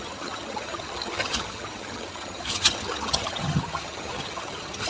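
Shallow river water rushing and gurgling around someone wading through it, with a sharp knock about three seconds in and a low thump just after.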